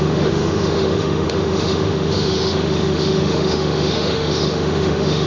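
Steady mechanical hum made of several fixed tones, unchanging throughout, with short high bird chirps repeating over it.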